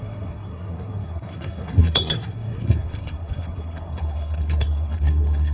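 A metal spoon clinks against a small glass sauce bowl about two seconds in, with a short ring, followed by a few lighter taps. A low rumble rises near the end.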